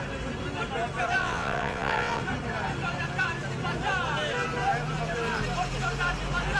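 Crowd babble, many men talking at once in a busy street, with a large vehicle's engine running close by, its low hum steady through the middle and deepening near the end.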